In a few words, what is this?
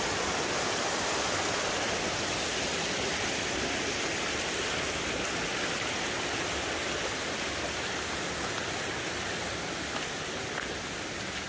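creek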